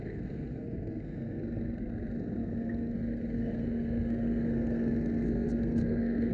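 An engine running steadily with a low rumble. A steady hum joins it about one and a half seconds in.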